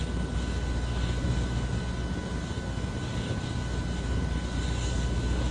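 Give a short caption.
Steady low mechanical hum with a few faint high steady tones running through it. Faint brief rustles come from hands working styling milk through wet curly hair.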